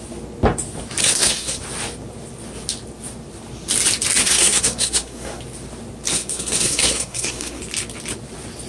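Clear plastic food bag crinkling and rustling in several irregular bursts as pieces of raw beef are handled and dropped into it, with a dull thump just under half a second in.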